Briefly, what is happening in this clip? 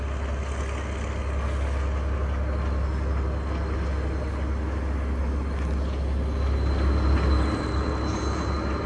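Sri Lanka Railways Class S14 diesel multiple unit climbing a steep grade, its diesel engine running with a steady low hum.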